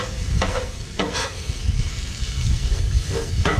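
Shredded hash browns sizzling in oil on a Blackstone flat-top griddle. A metal spatula scrapes and clicks against the steel plate several times, sharply, as it turns them.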